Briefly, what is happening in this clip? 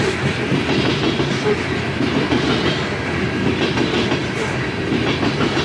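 BNSF coal train's cars rolling past over a level crossing. A steady rumble carries a clickety-clack from the wheels striking the rail joints, repeating at an even pace throughout.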